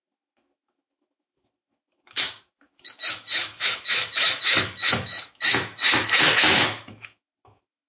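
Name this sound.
cordless drill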